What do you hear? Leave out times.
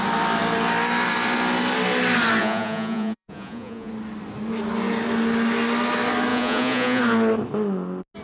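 A succession of rally cars taking a tight hairpin, each engine revving hard and rising and falling in pitch through the gear changes as the car accelerates out of the corner.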